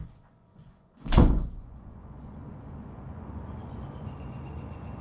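One loud thud-like sound about one and a half seconds in, swelling and fading over about half a second, followed by a low steady hum with a faint thin high tone.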